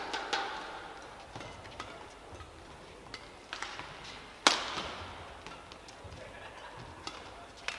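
Badminton rackets striking a shuttlecock in a fast doubles rally, a string of sharp pops with one much louder hit about four and a half seconds in, over a steady murmur of the hall.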